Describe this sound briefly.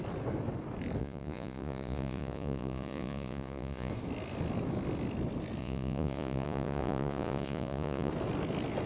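A motorcycle engine droning steadily as the bike is ridden through a flooded river ford, with wind rumbling on the microphone.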